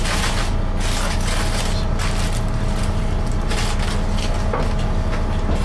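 Meat cleaver chopping barbecued meat on a cutting board: irregular sharp knocks over a steady low hum.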